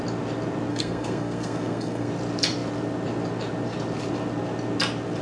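Eating tossed salad with a metal fork: a few short, sharp clicks of the fork in the bowl and small wet chewing sounds, over a steady low room hum.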